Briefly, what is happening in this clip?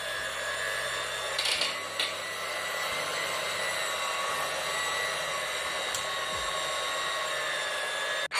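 Electric hand mixer whining as its two beaters whisk thin crepe batter in a metal saucepan.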